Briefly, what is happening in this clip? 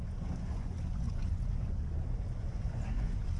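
Twin Evinrude outboard motors running steadily, a constant low rumble, with wind noise on the microphone over it. A few brief sharp clicks or knocks stand out now and then.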